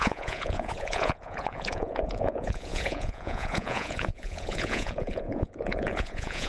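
Churning water and bubbles around a submerged camera: a continuous loud rush of water, broken by many sharp knocks and splashes.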